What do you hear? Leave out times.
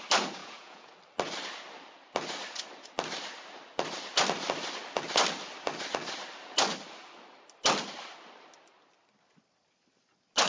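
CZ SP-01 Shadow pistol fired in quick strings, each shot trailed by a short echo.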